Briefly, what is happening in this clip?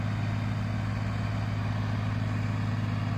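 Tractor diesel engine running steadily under load with a deep, even hum.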